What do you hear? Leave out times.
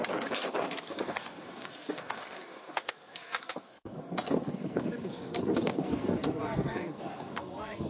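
Kick scooter and skateboard wheels rolling on concrete ramps, with repeated sharp clacks of decks and wheels hitting the concrete, over voices in the background.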